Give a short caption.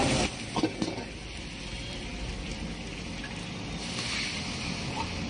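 Steel ladle stirring and scraping vegetables frying in oil in a steel wok: a steady sizzle with many sharp clinks of the ladle against the wok.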